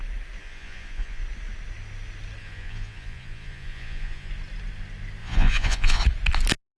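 Shallow river water running and sloshing close to the camera as a walleye is released. Near the end come about a second of loud bumps and splashing, then the sound cuts off suddenly.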